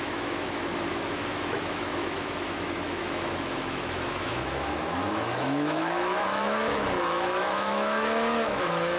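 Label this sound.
car engine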